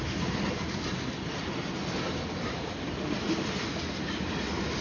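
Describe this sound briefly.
Long freight train of autorack and hopper cars rolling past: a steady rumble of steel wheels on rail, with clicks at the rail joints and a few brief high wheel squeals.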